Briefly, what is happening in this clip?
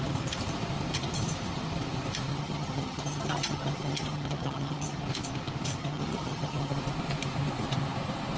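Beef intestines sizzling on a charcoal tabletop grill over a steady low hum.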